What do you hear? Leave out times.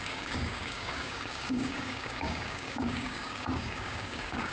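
Steady sizzling hiss of a pot of braised pork hock simmering, broken by two dozen or so short clinks and knocks of a utensil against cookware.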